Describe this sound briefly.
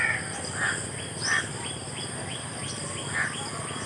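Crows cawing.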